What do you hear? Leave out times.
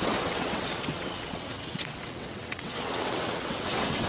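Insects shrilling in a high, thin, steady tone that breaks off and resumes in short pulses.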